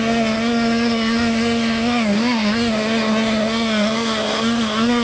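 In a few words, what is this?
diesel truck engine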